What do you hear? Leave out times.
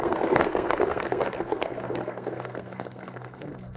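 Wedding guests applauding, many hands clapping.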